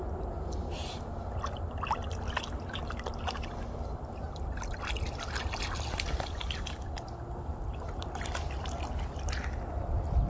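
Cocker spaniel wading in shallow river water: small splashes and trickles as its legs move, mostly in the middle stretch, over a steady low rumble.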